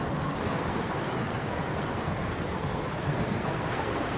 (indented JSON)
{
  "title": "蘭嶼鄉, Taiwan - sound of the waves",
  "date": "2014-10-29 08:06:00",
  "description": "sound of the waves\nZoom H2n MS +XY",
  "latitude": "22.07",
  "longitude": "121.51",
  "altitude": "17",
  "timezone": "Asia/Taipei"
}